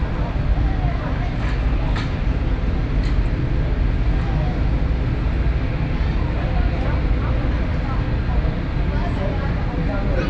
Taipei Songshan Airport (TSA), Taiwan - Airport
Taipei City, Taiwan, November 2012